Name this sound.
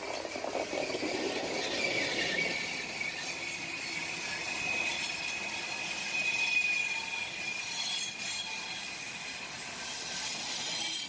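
steam train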